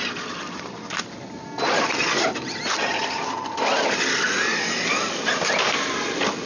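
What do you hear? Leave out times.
Traxxas X-Maxx RC monster truck on a 6S battery driving and jumping: its electric motor whines up and down as it speeds up and slows.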